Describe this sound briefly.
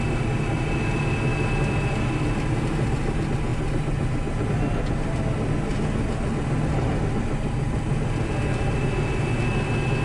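Caterpillar 973C track loader's diesel engine running steadily while the machine works, heard from the operator's seat, with a faint high whine coming and going.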